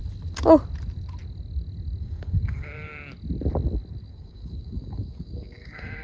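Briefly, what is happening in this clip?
Farm livestock bleating.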